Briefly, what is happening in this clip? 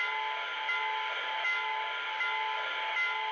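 Lionel O-gauge steam locomotive's onboard sound system at a standstill: a steady hiss of steam.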